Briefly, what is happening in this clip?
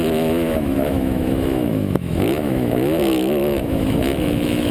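Yamaha YZ450F's single-cylinder four-stroke engine under racing throttle, revving up and down as the rider accelerates and backs off through the turns and straights.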